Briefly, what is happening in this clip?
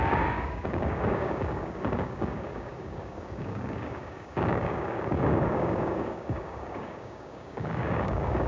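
Battle sound on a 1940s film sound track.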